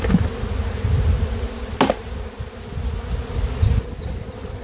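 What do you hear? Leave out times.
Steady buzzing hum of a large honeybee colony disturbed while its hive is opened and the bees are shaken into boxes.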